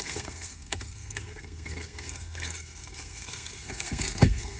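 Paper takeout bag rustling and a food wrapper crinkling as food is taken out: scattered light crackles over a low steady hum, with a soft thump about four and a half seconds in.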